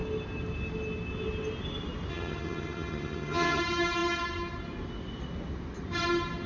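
A vehicle horn sounding twice, a long blast of about a second a little past halfway and a short one near the end, over steady street traffic rumble.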